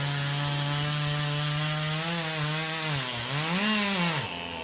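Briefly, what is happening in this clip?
Stihl MS200T top-handle two-stroke chainsaw cutting through the trunk of a sweet gum at its base. The engine pitch keeps dropping as the chain bites and rising again as it is throttled.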